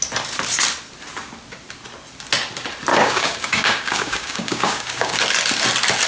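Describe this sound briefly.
Plastic packaging crinkling and rustling as small PC-case parts are handled.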